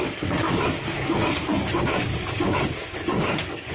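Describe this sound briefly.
Old single-cylinder diesel engine starting up, giving irregular sharp exhaust puffs and knocks.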